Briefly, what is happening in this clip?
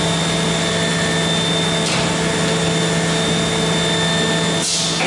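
Workshop machinery running: a steady, loud rushing hum with several held tones, broken by a few brief clicks.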